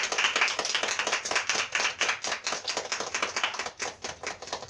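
A small audience clapping. The claps are dense at first, thin out toward the end and stop about four and a half seconds in.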